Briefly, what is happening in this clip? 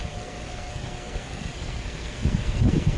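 Heavy rain pouring steadily onto flooded ground, an even hiss.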